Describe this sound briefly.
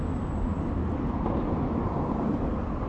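City street traffic noise heard while cycling along the road, a steady rush of tyres and engines.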